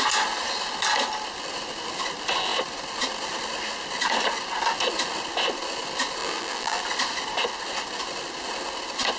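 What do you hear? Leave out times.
Light, irregular clicks and taps of a 1960s Japanese tin-plate toy aircraft carrier being handled.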